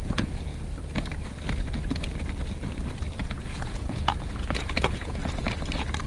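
Wind rumbling on the microphone, with a few scattered light clicks and knocks from a hoop crab net and its line being handled.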